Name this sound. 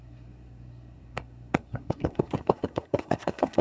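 taps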